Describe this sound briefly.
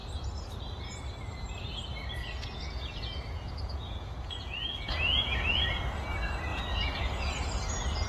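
Small wild birds chirping and calling.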